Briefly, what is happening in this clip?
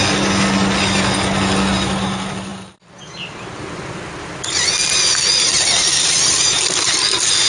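Small electric gear motors of a homemade spool-tank robot whirring steadily as its spiked wheels crawl over gravel, the gravel crunching and clicking beneath them. After a short break, crackling and rustling with sharp clicks, as of dry leaves and twigs being crushed.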